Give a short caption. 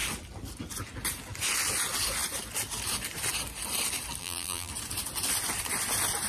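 Dry fallen leaves rustling and crunching irregularly as a dog noses and steps through them.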